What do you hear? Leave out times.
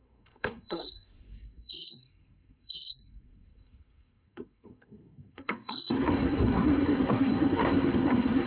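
SuperFit treadmill starting up: a few clicks and taps.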